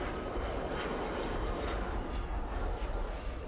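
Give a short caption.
Twin-engine jet airliner landing.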